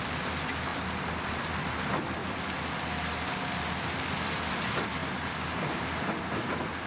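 Heavy diesel construction machinery running steadily, with a few sharp clanks.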